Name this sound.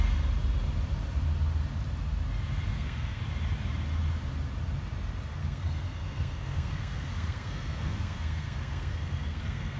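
rumble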